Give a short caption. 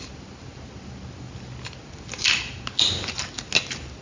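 Plastic compact case being handled and snapped open: a few sharp plastic clicks.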